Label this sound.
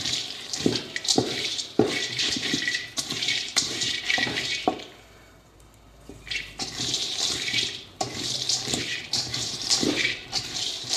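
nuts in pan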